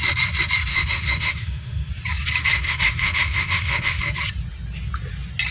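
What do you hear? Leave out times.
The blade of a new, never-sharpened rubber-tapping knife being rubbed back and forth on a stone to sharpen it: quick, rhythmic scraping strokes.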